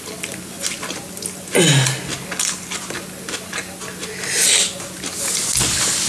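A person chewing a mouthful of fresh salad close to the microphone, with soft crunches of raw leaves and vegetables. About one and a half seconds in comes a short falling hum of the voice, and near the end a single sharp click.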